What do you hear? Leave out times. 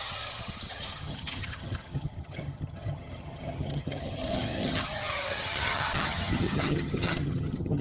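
Traxxas X-Maxx electric RC monster truck tearing over dirt and gravel: its brushless motor whining up and down with the throttle over a steady rumble of tyres on loose ground. There are sharp knocks of the truck landing and bouncing.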